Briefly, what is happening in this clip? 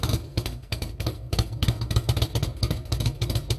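A loud, rough engine sound, like a motorcycle running and revving, made of rapid, even pulses over a deep rumble.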